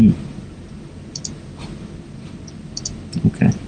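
Two sharp clicks of a computer mouse button, about a second and a half apart, as menu items are clicked in a web browser.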